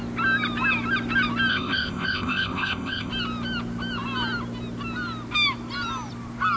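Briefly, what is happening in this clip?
A flock of birds calling continuously, many short down-slurred calls overlapping, over a steady low hum.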